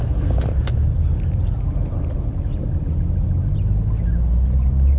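Wind buffeting the microphone: a loud, steady low rumble, with a single sharp click about half a second in and a faint thin high tone.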